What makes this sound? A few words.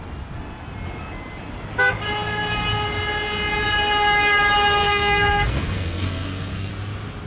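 car horn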